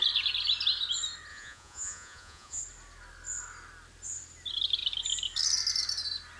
Robertstown, Co. Meath, Ireland - MORNING BIRDS
close to the trees, garden in rural situation, early morning, rode nt4 + sound devices 722